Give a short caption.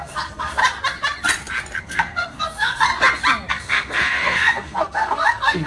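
Laughter: a person laughing in quick, repeated bursts.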